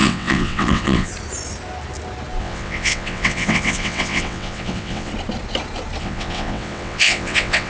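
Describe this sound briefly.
Small metal parts clinking, clicking and rattling in scattered bursts as an old magneto with its gear is handled and fitted into a wooden box.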